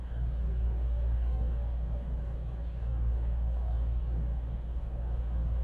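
Inside a JR West 225-series electric train slowing to a stop at a station platform: a steady low rumble from the running gear and wheels, with faint tones above it.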